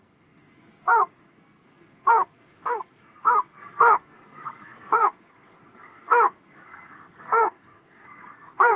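A small bittern calling: a short pitched call repeated about ten times, roughly once a second, coming faster for a few calls in the middle. Fainter calls chatter in the background in the second half.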